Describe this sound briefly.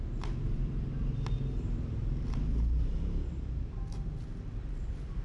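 Kitchen knife tapping against a plastic cutting board while small onions are chopped.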